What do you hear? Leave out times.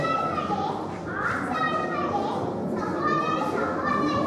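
A young girl's voice declaiming in a large, echoing hall, her pitch rising and falling in an expressive recitation, with other children's voices behind it.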